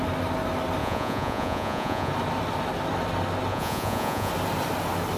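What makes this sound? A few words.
factory machinery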